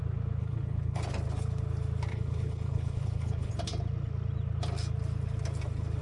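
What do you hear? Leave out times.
Compact track loader's diesel engine running steadily under load while its hydraulic power rake rotor churns gravel. Scattered clicks of stones clatter and scrape throughout.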